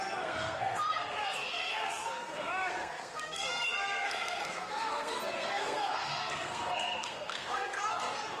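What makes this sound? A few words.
buzzer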